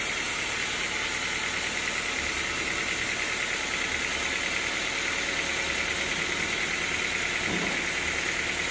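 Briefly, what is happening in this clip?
Band sawmill running steadily, its blade sawing through a large mahogany block: a constant mechanical drone with a steady high whine.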